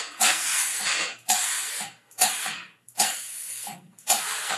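Steam iron giving repeated bursts of steam as it presses a wool seam, about one burst a second, each starting with a short click and hissing away within a second.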